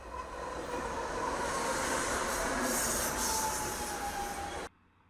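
Diesel freight locomotive approaching on a curve, the train noise building to a peak about halfway through, with a thin high squeal from the wheels on the curve that dips slightly in pitch. It cuts off suddenly about four and a half seconds in.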